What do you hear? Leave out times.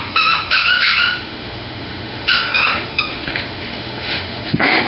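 Corgi worrying a plush giraffe toy.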